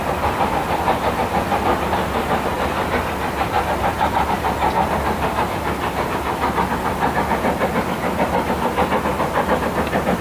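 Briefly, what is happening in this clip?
Diesel locomotive engine working hard as it pulls away, its beat fading slowly with distance.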